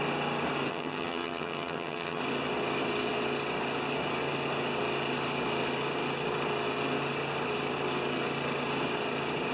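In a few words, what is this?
lawn mower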